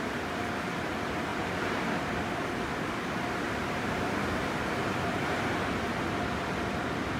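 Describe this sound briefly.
Spinning cloth brushes in a car wash tunnel swishing over the car body with water spray, a steady rushing noise heard from inside the car, with a faint steady hum under it.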